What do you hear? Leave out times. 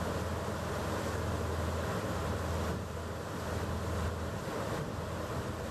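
A ferry under way: the steady low hum of its engines under the rushing wash of the propeller wake behind the stern, with wind buffeting the microphone.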